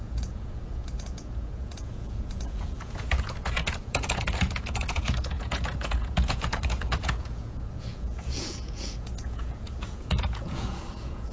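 Typing on a computer keyboard: irregular runs of quick key clicks, densest in the middle and thinning out towards the end.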